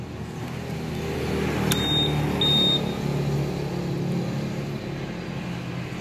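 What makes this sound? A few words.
scooter buzzer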